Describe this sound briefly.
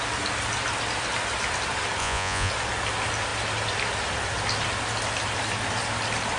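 Steady rain falling at night, an even hiss of drops with some individual drop patter.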